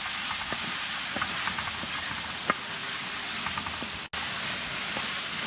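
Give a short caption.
Boneless chicken pieces sizzling steadily in hot oil in a large metal pan, stirred with a flat spatula that scrapes and taps against the pan now and then.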